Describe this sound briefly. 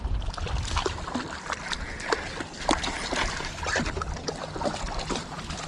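Irregular splashing and dripping in shallow river water as a hooked smallmouth bass is reeled in and lifted out, with a dog wading alongside.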